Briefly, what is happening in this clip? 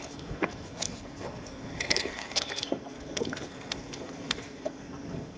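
Spinning rod and reel being cast and reeled in from a boat: about four short whooshing, whirring bursts of line and reel.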